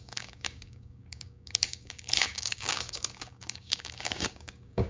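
Digimon Card Game booster pack's foil wrapper crinkling and tearing as it is opened by hand: a run of irregular crackles, loudest about two to three seconds in.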